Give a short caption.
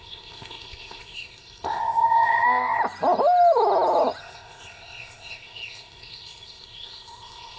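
Owl locator call blown in barred-owl style.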